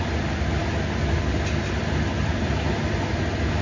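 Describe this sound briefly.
Steady mechanical drone, with scattered light clicks of chopsticks tapping a metal frying pan as beef is stirred in it.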